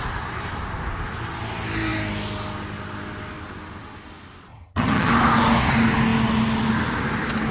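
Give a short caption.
Highway traffic passing close by, the rush of tyres and engines swelling and fading as vehicles go past.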